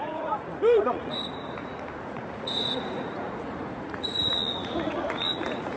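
A referee's whistle blown three times, two short blasts and then a longer one, with players shouting on the pitch, one loud shout about a second in.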